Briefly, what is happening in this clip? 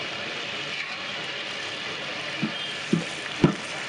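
A long metal ladle stirring spiced water in a large aluminium cooking pot, over a steady hiss.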